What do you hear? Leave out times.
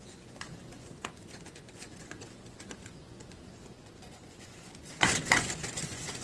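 Folded paper dragon puppet worked by hand, its paper jaws clacking and rustling in scattered small clicks.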